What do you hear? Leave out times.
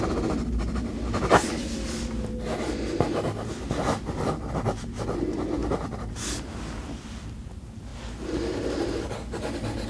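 Pencil sketching on a paper sketch pad: quiet scratchy strokes in short runs, with a few sharp clicks along the way.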